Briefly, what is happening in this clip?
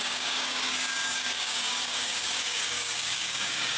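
Circular saw ripping a sheet of plywood.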